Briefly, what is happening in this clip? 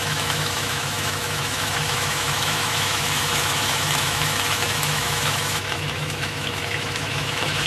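Marinated boneless chicken pieces deep-frying in hot oil in a pan: a steady sizzle and bubbling.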